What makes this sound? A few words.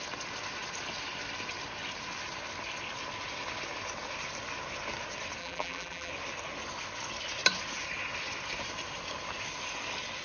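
frying food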